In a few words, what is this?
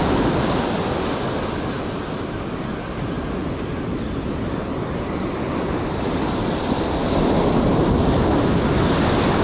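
ocean surf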